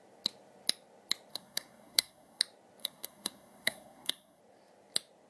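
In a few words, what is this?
clicks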